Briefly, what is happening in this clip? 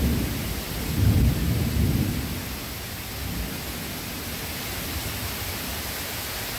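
Thunder rumbling in rolls over a steady hiss of rain.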